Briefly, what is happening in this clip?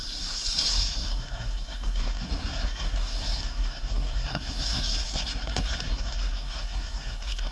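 A small sport-fishing boat under way: a steady low engine rumble and the rush of its wake water, with scattered knocks on the deck and gear.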